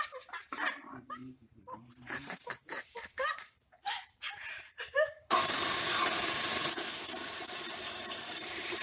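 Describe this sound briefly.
Electric coffee grinder, a 10 kg-capacity grinding mill, grinding coffee beans.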